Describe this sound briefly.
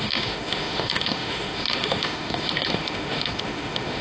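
Footsteps crunching on loose stony soil and dry twigs.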